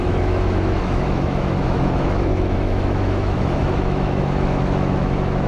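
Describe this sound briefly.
Motorcycle engine running steadily under way, with road and wind noise.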